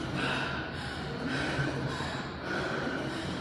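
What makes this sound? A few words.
breathing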